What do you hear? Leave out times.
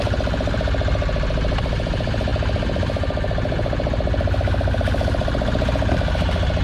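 Small fishing boat's engine running steadily at an even speed.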